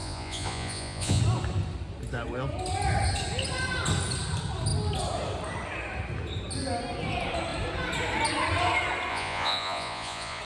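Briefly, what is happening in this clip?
Basketball dribbling and bouncing on a hardwood gym floor, with short knocks throughout, under indistinct overlapping voices of players and spectators echoing in a large gym.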